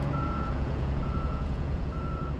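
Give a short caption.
Heavy diesel truck engine running.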